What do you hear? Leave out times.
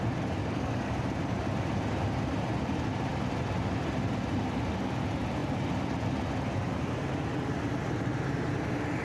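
Helicopter in flight heard from inside its cabin: steady, loud engine and rotor noise.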